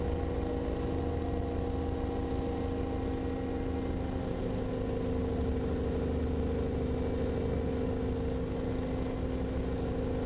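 Orion VII low-floor diesel-electric hybrid bus running, a steady drone at one unchanging pitch over a low rumble.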